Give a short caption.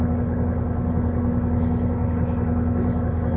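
A boat engine running steadily: a constant low drone with a steady hum over it, neither rising nor falling.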